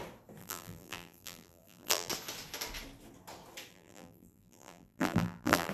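A double-hung window sash knocking and rattling against its frame as it is tilted and worked out of the window. Irregular clicks and knocks, with two louder thumps a little after five seconds in.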